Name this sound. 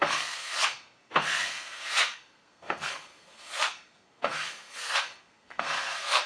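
drywall knife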